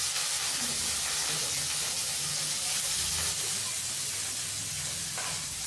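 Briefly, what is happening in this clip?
Hot oil with a spice tempering sizzling steadily in a kadhai as boiled rice is tipped in.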